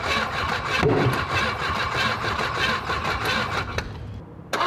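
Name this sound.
boat engine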